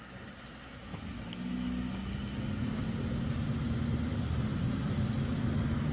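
A car's engine and road noise building up as a car pulls away and gathers speed: quiet for about a second and a half, then a low engine drone that grows steadily louder.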